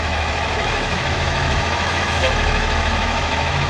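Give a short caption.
Heavy engine of hay-bale loading machinery running steadily.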